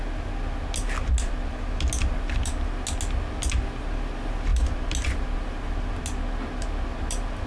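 Irregular clicks of a computer keyboard and mouse, roughly two a second, over a faint steady hum.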